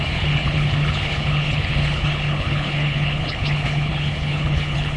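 Diesel-hauled passenger train receding down the line: a low steady drone and rumble that slowly fades. A couple of short high chirps come through about three and a half seconds in.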